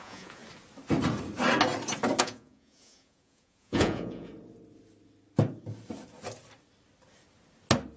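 A stick rustling and scraping through a dry animal nest in a Triumph Spitfire's trunk, then knocking against the sheet-metal trunk floor three times. The first knock, about three and a half seconds in, is the loudest and rings on briefly.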